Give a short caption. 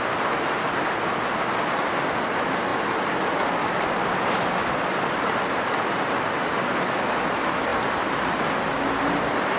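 Steady rain falling, an even hiss.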